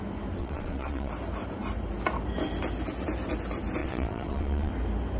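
Graphite pencil scratching on paper in repeated shading strokes, with louder spells of rapid hatching.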